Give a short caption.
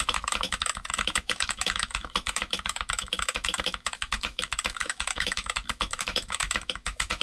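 Continuous fast typing on a Redragon K530 Pro mechanical keyboard fitted with lubed Redragon Brown tactile switches, switch pads and the Tempest mod, under OEM-profile doubleshot shine-through ABS keycaps: a dense, even stream of muted key clacks.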